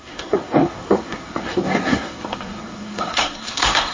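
.22 air rifle being handled and readied for the next shot: a series of sharp mechanical clicks and clacks, the loudest pair near the end. A faint steady hum runs through the second half.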